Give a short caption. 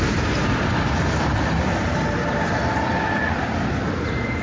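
City street traffic.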